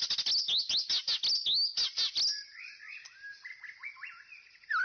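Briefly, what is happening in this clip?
White-rumped shama (murai batu) calls from a bird-trapping lure recording.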